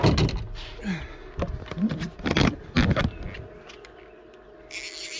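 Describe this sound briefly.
Handling noise in a fishing boat while fighting hooked fish on two rods: knocks, clicks and scrapes of rods, reel and gear.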